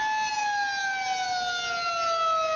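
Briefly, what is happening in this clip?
Federal Signal 2001-SRNB outdoor warning siren sounding a steady, high-pitched tone with strong overtones.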